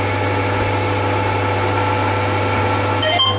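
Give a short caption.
Toshiba robot vacuum cleaner running, its suction fan and brushes giving a steady whine as it drives onto its charging dock.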